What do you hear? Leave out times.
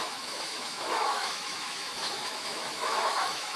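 High-pressure washer lance spraying a jet of water onto a car, a steady hiss with a few brief louder spells.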